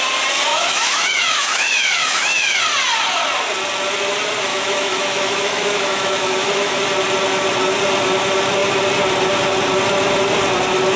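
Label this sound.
car engine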